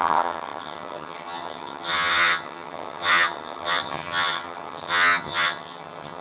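Australian raven calling with harsh caws: one drawn-out call, then a run of five shorter ones.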